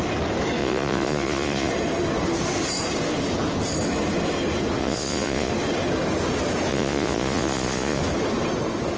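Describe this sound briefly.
Freight train cars rolling past close by: a loud, steady rumble of steel wheels on rail.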